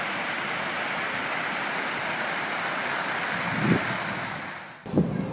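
Fountain water splashing: many jets falling into a stone basin, a steady rush that fades out about five seconds in. A brief thud sounds just before the fade.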